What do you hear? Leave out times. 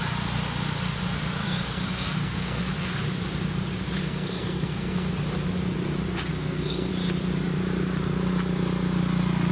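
Small motorcycle engine idling steadily.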